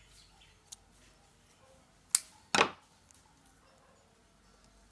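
Scissors snipping monofilament fishing line at a tied swivel knot: a sharp click a little over two seconds in, followed less than half a second later by a louder, short knock.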